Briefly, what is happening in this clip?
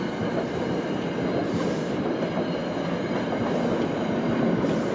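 NJ Transit single-level passenger coaches rolling past close by: a steady rumble of steel wheels on rail, with irregular clicks as the wheels cross rail joints.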